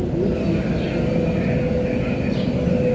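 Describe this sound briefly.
Steady mechanical hum and rumble carrying a constant mid-pitched tone, with a scatter of short, high, downward chirps over it.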